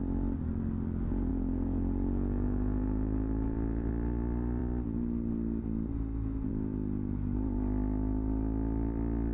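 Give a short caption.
Bajaj Pulsar NS200's single-cylinder engine heard from the bike while riding, its pitch climbing and falling again and again as the throttle is opened and eased off.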